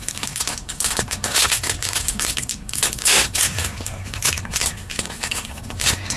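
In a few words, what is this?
card pack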